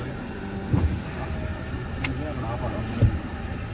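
A steady low rumble of engine and road noise inside a Honda car's cabin as it is driven, with a low thump about a second in and another about three seconds in.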